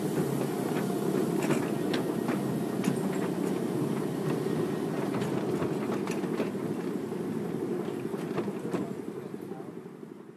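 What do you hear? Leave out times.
Ride-on miniature railway carriages running along the track, heard from a seat on the train: a steady rumble of the wheels with scattered sharp clicks and knocks.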